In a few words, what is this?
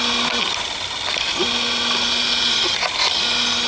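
zoom motor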